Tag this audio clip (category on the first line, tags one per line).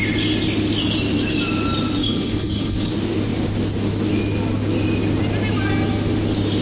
Soundscapes > Nature
alice-holt-forest
natural-soundscape
sound-installation